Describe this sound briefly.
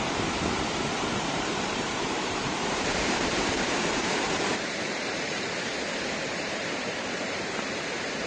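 Waterfall spilling over rock ledges.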